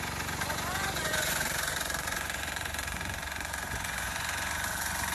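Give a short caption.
Small garden tractor's 6 hp single-cylinder air-cooled diesel engine running steadily while working.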